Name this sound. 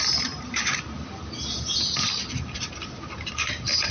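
paper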